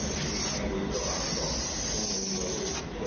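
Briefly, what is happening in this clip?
Gravity-feed airbrush spraying paint.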